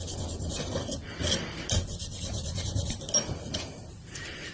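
Cotton pad wet with nail polish remover rubbed over a small piece of metal sheet, a soft scratchy rubbing as sticky masking-tape residue is cleaned off. A sharp click about one and a half seconds in, and a smaller one about a second and a half later.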